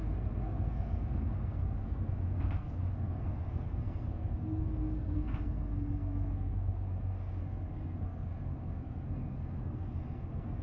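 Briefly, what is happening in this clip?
Isuzu Erga Mio (KK-LR233J1) city bus diesel engine heard from inside the cabin: it idles steadily.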